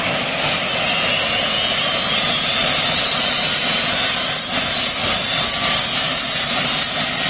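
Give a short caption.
Bell 206 JetRanger's Allison 250 turboshaft engine starting.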